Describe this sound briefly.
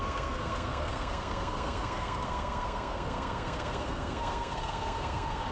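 Electric-converted Kawasaki KLX motorcycle cruising at speed: a steady whine from the electric drive that dips slightly in pitch as the bike slows and rises again as it speeds up, over heavy wind rumble on the microphone.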